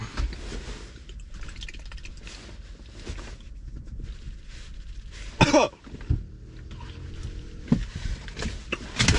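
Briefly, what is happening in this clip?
A man coughing and clearing his throat in several separate fits after a long draw on a cannabis vape cart.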